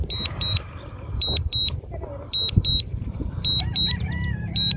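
Warning beeps from the DJI Mavic Mini's controller during automatic return-to-home: high double beeps repeating about once a second.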